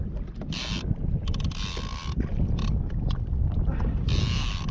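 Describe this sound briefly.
Fishing reel drag paying out line in four short rasping bursts as a hooked fish pulls, over steady wind noise on the microphone.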